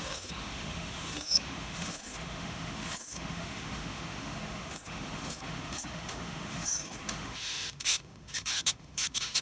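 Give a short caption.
Workshop handwork on a wooden vise: a string of short high squeaks and light knocks.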